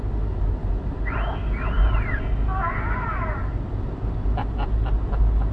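Car driving, its steady low road and engine rumble heard from inside the cabin with the windows open. About a second in there are two brief high wavering calls, and a few sharp clicks come near the end.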